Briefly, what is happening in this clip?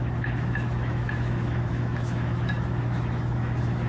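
Wooden rolling pin rolling out pâte brisée dough on a floured stainless steel counter.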